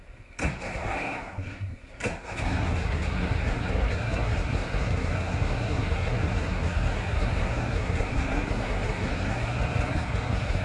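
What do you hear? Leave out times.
Polaris snowmobile engine being started: a few short sputtering tries.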